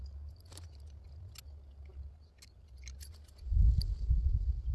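Small scattered clicks and rustles of polytape fence wire and a metal jump connector being handled. A low rumble swells and grows loud about three and a half seconds in.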